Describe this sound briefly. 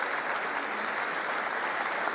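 A short hush after the orchestra's final chord.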